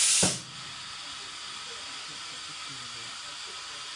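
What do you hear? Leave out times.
Compressed air hissing from the pneumatic system of an MZB73212 multi-spindle boring machine.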